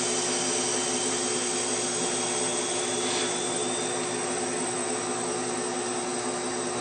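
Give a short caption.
Vacuum pump running to pull a vacuum on a desiccator for floral-dip infiltration of Camelina flowers.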